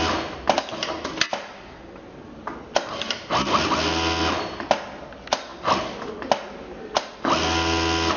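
A Juki DDL-8700 single-needle lockstitch industrial sewing machine stitching in short bursts of about a second each. One burst stops just after the start, a second comes about three and a half seconds in, and a third comes near the end. Sharp clicks fall in the pauses between the bursts.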